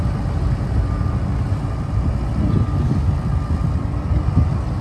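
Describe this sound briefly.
Heavy dump truck's diesel engine running under load while its tipper bed is raised and the soil is dumped, with a warning beeper repeating a high beep again and again until it fades out in the latter part.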